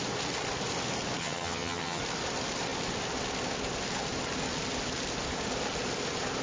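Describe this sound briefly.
Claas Dominator 204 combine harvester at work harvesting grain maize: its engine runs with a steady hum under a dense, unbroken rush of cutting and threshing noise.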